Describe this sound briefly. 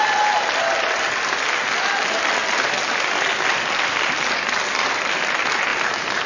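Audience applauding steadily in a large hall.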